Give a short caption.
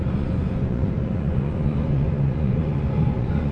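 Steady running rumble heard inside a Sydney Trains Waratah Series 2 electric passenger car in motion through the airport line tunnel, with a thin whine held at one pitch over the rumble.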